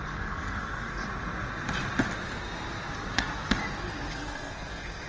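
Gloved strikes landing on a hanging heavy punching bag: three short thuds, one about two seconds in and then two close together about a second later, over steady background noise.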